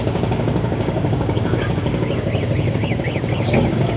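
Engine of a small wooden river boat running steadily with a fast, even beat. A high chirp, rising and falling several times in quick succession, sounds over it past the middle.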